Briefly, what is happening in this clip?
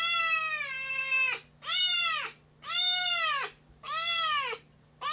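Kitten meowing over and over.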